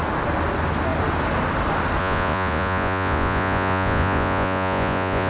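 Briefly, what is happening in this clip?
Steady road traffic noise from vehicles passing on a busy street.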